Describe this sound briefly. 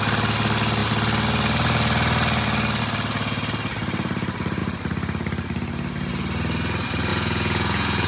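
Vintage Triumph single-cylinder motorcycle engine idling on a stand, its idle speed shifting as the carburettor is adjusted with a screwdriver.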